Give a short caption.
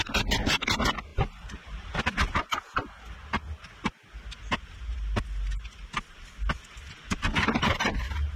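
Metal bolts and nuts clinking and clattering as they are handled on a workbench.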